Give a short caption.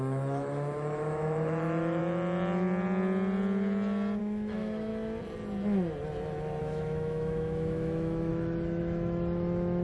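Car engine heard from inside the cabin, pulling hard at full throttle in a roll race.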